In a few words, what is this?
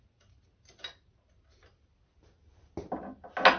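hand tools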